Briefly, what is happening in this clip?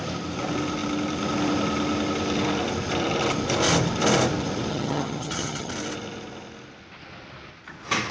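Workshop machinery running with a steady mechanical hum.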